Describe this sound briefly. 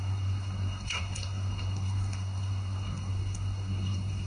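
A person chewing a mouthful of rice and fried fish eaten by hand.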